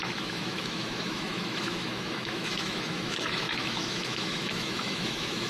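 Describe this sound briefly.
Pandan-leaf-wrapped chicken deep-frying in hot oil: a steady sizzle with sharp pops and crackles scattered through it.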